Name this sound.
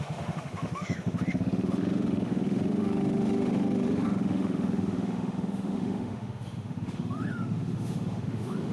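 engine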